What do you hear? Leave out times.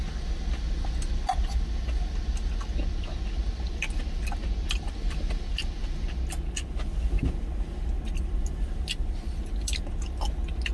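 Eating rice soaked in cheonggukjang from an insulated lunch jar: a spoon clicks and scrapes against the jar now and then, with chewing.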